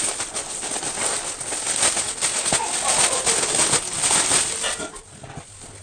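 Rustling and crinkling of a plastic-covered pencil case being handled, with many small crackles, dying away after about five seconds.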